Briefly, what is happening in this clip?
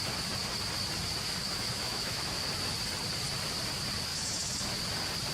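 Steady high-pitched drone of a chorus of insects.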